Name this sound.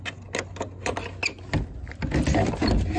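clicks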